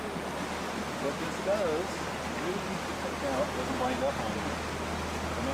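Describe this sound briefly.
Steady rushing of a creek.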